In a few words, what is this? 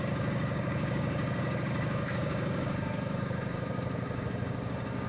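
air compressor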